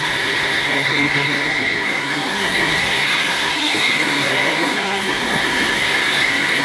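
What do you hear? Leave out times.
Halo Capsule cordless vacuum cleaner's brushless motor running with a steady whine while its floor head is pushed back and forth over dirt on carpet, the pitch dipping briefly a few times.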